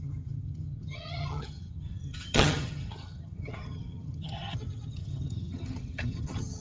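Goat bleating, a wavering call about a second in and a fainter one past the middle, with a brief sharp thump near two and a half seconds in over a steady low rumble.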